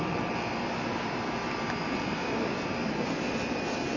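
Steady background noise: an even rushing hiss with a faint steady hum, unchanging throughout.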